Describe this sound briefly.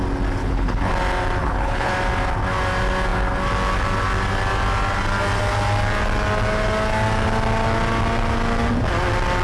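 Spec Miata's four-cylinder race engine pulling hard, heard from inside the cockpit. Its pitch climbs in long steady rises, broken off a few times for gear changes or lifts.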